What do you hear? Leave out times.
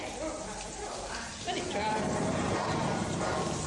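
A toddler babbling and calling out while playing in water, with water running and spattering onto a concrete floor.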